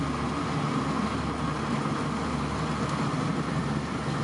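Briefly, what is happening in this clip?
Kubota DC70 Plus combine harvester's diesel engine running steadily under load as it harvests rice.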